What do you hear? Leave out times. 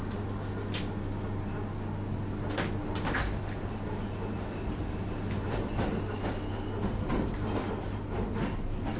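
Moving train heard from inside the vestibule between cars: a steady low rumble and hum.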